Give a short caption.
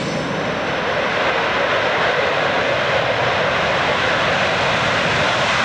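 F/A-18 Hornet jet engines running: a steady rushing jet noise.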